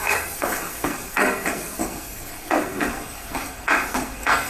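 A steel spoon scraping and stirring a thick masala paste in a non-stick kadai, in a series of short, sharp scrapes at an uneven pace of roughly one a second.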